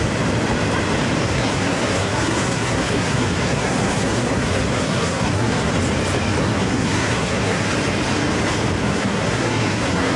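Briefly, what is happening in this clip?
CSX intermodal freight train's double-stack container cars rolling past close by: a loud, steady rumble of steel wheels on rail.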